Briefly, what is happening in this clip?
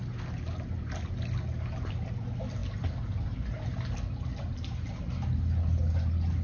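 Garden water feature trickling and splashing steadily, faint, with a low steady hum underneath.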